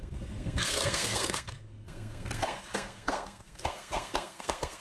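Car tyre rolling over sealed bags of corn-puff snacks, crushing them. A loud burst of noise comes about a second in, then a run of sharp, irregular crackling and crunching.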